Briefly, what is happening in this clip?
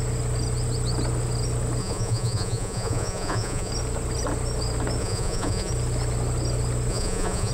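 Insects chirping steadily: a continuous high trill with a rapid, evenly repeating high chirp over it. A steady low hum runs underneath, with scattered faint ticks.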